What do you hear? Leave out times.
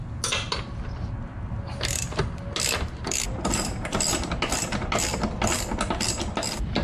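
Socket ratchet clicking in rapid strokes as it undoes the minibike's rear axle nut.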